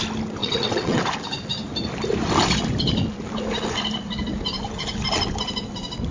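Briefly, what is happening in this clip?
Legs wading through flooded rice-field water, sloshing and splashing with each step. Over it, high bird chirps come in short rapid runs again and again.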